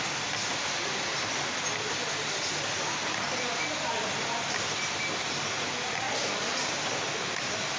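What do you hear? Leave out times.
Automatic eyedrop bottle packing line running: a continuous, even mechanical noise from the conveyor, vibratory bowl feeder and rotary plug-pressing station, with indistinct voices in the background.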